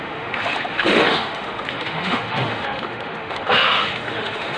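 Seawater sloshing and splashing around swimmers, close to the microphone, with two louder splashes: one about a second in and another about two and a half seconds later.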